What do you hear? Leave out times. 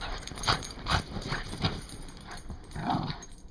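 A Boston terrier playing tug-of-war with a rope toy, making short, irregular dog sounds in bursts of varying loudness, with a few brief pauses.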